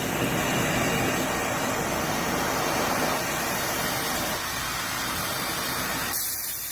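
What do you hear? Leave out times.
Glassblowing torch burning propane with oxygen from a compressed-oxygen system: a loud, steady hiss of the flame whose strength shifts as the flame is changed between settings.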